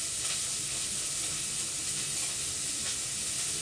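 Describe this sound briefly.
Steady, even hiss, strongest in the high range, with faint scattered ticks.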